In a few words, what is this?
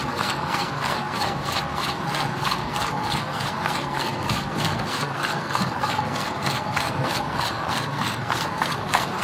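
fishing reel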